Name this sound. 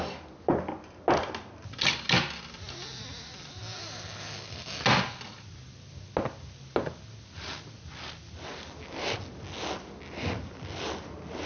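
foley footsteps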